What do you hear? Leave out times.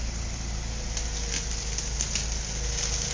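Small engine of a towable boom lift running steadily, with a thin whine that wavers up and down in pitch.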